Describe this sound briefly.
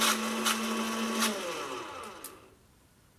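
Model railway turntable drive mechanism running: a small electric motor and gearing with a steady whine and regular sharp clicking as the deck turns.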